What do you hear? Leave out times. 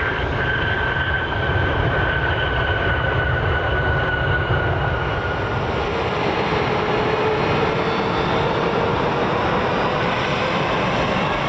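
Airliner engines running loud and steady, with whining tones that glide in pitch.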